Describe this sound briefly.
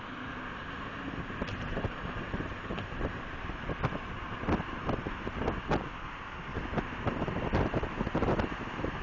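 Road noise inside a moving car: a steady rumble of tyres and engine.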